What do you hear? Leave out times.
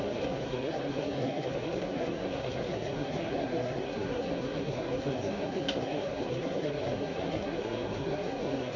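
Steady hiss and rumble inside an Airbus A319 cockpit as it taxis in at low speed, the engines idling under the air-conditioning and equipment fan noise.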